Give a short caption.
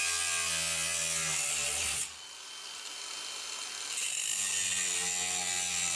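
Angle grinder with a cut-off wheel cutting through steel stock held in a bench vise. A few light clicks and knocks come first.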